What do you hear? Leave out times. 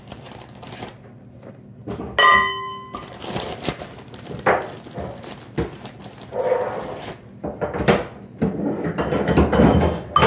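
Plastic bag of flour crinkling as flour is scooped with a metal measuring cup and poured into a glass mixing bowl.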